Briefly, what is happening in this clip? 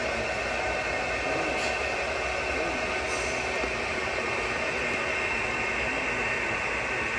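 Steady running noise of a long model coal train rolling along the layout, with a few light clicks scattered through it.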